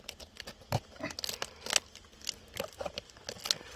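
A knife cutting a tough bracket fungus away from a tree stump: an irregular run of sharp cracks and tearing crackles, several a second.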